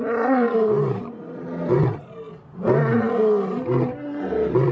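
A male lion roaring: a series of long, deep calls with short low grunts between them.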